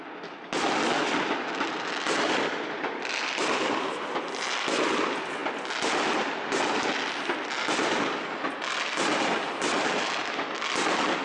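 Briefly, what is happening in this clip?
New Year's fireworks going off in a dense, continuous barrage of overlapping bangs and crackles.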